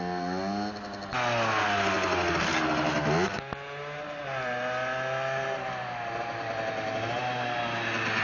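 Derbi motorcycle engine revving as it is ridden, its pitch climbing and then dropping off sharply about three and a half seconds in. It then rises again, getting louder toward the end as the bike comes back close.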